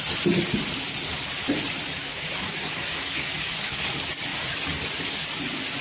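Water pouring down from a leaking ceiling onto a flooded floor: a steady, even rushing splash.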